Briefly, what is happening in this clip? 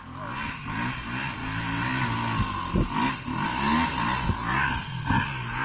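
Enduro dirt bike engines running and revving up and down.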